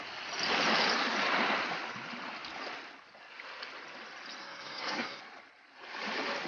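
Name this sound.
water splashing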